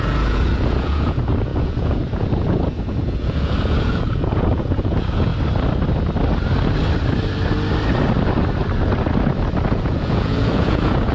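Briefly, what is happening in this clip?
Suzuki V-Strom 650's 645 cc V-twin engine under way, its pitch rising and falling as it revs through the gears, with wind on the microphone.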